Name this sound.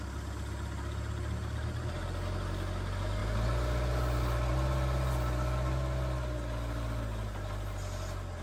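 backhoe engine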